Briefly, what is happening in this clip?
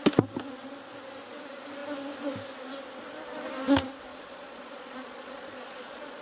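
Many honey bees buzzing around an opened hive in a steady, wavering hum, broken by occasional sharp knocks and clicks as the hive is worked.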